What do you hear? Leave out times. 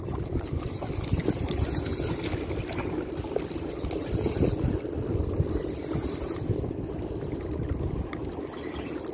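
Fishing reel being cranked steadily, its gears whirring with light clicking, as a freshly hooked fish is reeled in.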